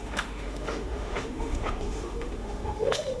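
Wet squelching and smacking of rice and curry gravy being mixed and squeezed by hand on a plate, with a sharp wet click about every half second.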